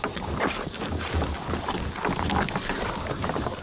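American bison chewing range cubes, with irregular close-up crunching and clicking as they eat the cubes off the board.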